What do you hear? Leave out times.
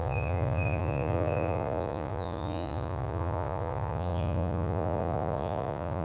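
Songbirds singing in spring woodland: many short chirping and whistled phrases, repeated all the way through, over a steady low hum.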